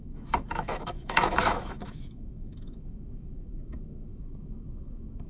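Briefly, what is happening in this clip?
Printed cardboard gift box and greeting card being handled.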